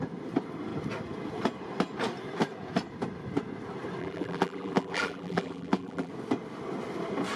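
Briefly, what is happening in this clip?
Wooden railroad passenger coaches rolling past, their wheels clicking sharply and often over rail joints above a steady rumble.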